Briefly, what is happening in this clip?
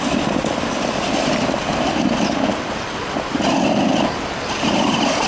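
Electric drive motors and gearing of a radio-controlled rock crawler whirring in short bursts as it is throttled down a rock slab, over a steady background hiss.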